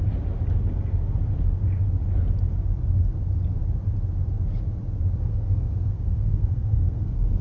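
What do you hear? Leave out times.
Steady low rumble of road and engine noise from a vehicle driving along a highway, heard from inside its cabin.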